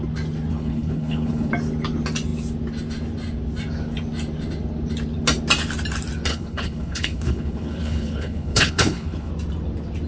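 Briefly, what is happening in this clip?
Spoons and cutlery clinking against plates during eating, a scattering of short sharp clicks with longer gaps between. A steady low hum runs underneath.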